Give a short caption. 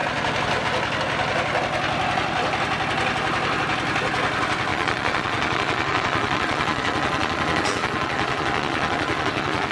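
Diesel engine running steadily, belt-driving a mustard oil expeller press as mustard seed is fed in: a constant, even machinery din.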